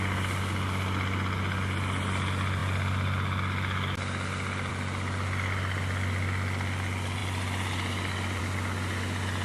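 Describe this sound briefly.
A fishing boat's inboard engine droning steadily as it motors past, over the wash of waves on a rocky shore.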